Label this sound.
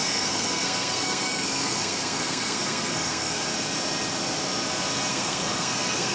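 hydraulic machinery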